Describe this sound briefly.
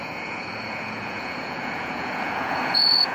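Male jumping bush cricket singing close up.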